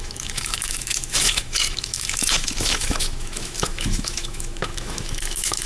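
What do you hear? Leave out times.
Clear slime filled with coloured beads being squeezed, stretched and pressed by hand in a stainless steel bowl: wet, sticky crackling and clicking that swells into louder bursts several times as the slime is worked.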